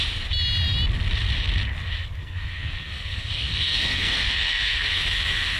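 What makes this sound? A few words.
wind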